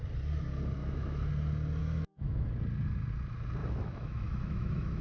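TVS Apache RTR 4V motorcycle's single-cylinder engine running steadily while riding. The sound cuts out for an instant a little over two seconds in.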